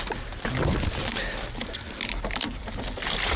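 Wet leaves and branches brushing and scraping against a mountain bike and the rider's action camera, with irregular crackles and knocks. The loudest swishes come near the start and about half a second in.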